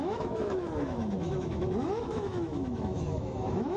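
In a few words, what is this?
motorcycle engine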